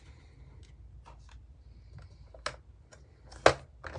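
Light clicks and taps of paper squares being shuffled into a stack on a Creative Memories paper trimmer, with a sharp click near the end as the trimmer's sliding cutter head is handled to cut the stack.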